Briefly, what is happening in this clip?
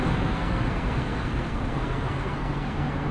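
Car engines running as cars drive slowly away, a steady low engine sound that swells louder a couple of times.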